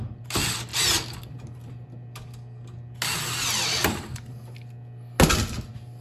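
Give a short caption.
Cordless drill driving screws into a step stool's metal tube frame in short runs.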